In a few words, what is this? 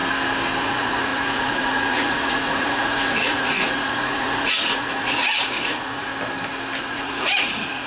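hair dryer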